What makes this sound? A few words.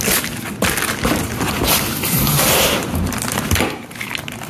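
plastic bag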